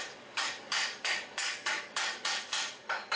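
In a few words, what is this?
chipping hammer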